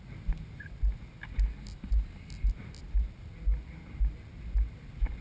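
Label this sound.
footsteps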